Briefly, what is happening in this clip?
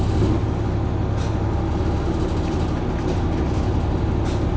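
Mercedes-Benz Citaro C2 city bus idling at a stop.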